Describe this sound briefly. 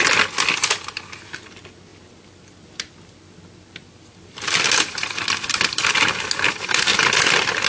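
Plastic inner bag of a Bisquick box crinkling as it is tipped and shaken to pour the baking mix into a plastic measuring cup. It comes in several spells.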